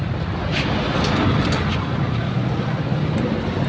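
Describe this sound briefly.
A steady low mechanical drone, like a vehicle running nearby, with a few light metallic clicks from a spark-plug socket being turned and pulled off a motorcycle engine's cylinder head.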